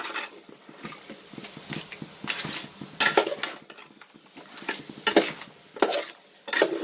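Metal spoon stirring crab masala in a metal pot, scraping and knocking against the pot in uneven strokes, with a faint sizzle underneath.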